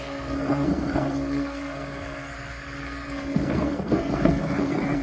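Stick blender running in a pitcher of cold-process soap batter: a steady motor hum, with louder churning and splashing about half a second in and again from three and a half seconds on as it is worked through the batter. It is emulsifying the oils and lye water.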